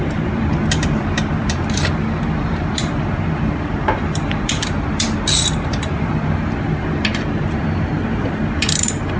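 Scattered metal clicks and taps of a hand socket wrench working the transmission plug on a Harley-Davidson Road King, ending about nine seconds in with a quick run of louder ratchet clicks.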